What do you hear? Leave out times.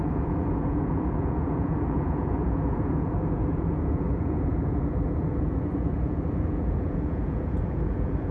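Steady cabin noise of an airliner in cruise.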